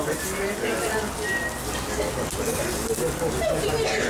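Pork roasting on metal spits over a grill fire, sizzling, with a few sharp clicks and low background chatter.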